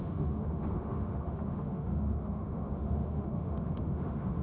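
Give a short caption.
Car driving slowly over a rough dirt track, heard from inside the cabin: a steady low rumble of engine and tyres, with a few sharp knocks and rattles along the way.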